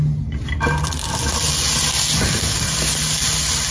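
Chopped onion sizzling as it starts to fry in hot oil in an enamelled pan, the sizzle building over the first second or so, with a silicone spatula tapping and scraping as it is stirred.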